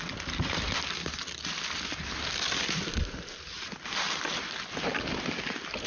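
Footsteps crunching and rustling through dry leaf litter and brush, with irregular crackles and a louder stretch of rustling about two and a half seconds in.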